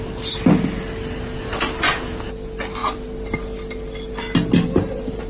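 A stainless steel bowl and a ceramic plate knocking and clinking lightly a few times as they are handled, the strongest knocks about half a second in, about one and a half seconds in and about four and a half seconds in.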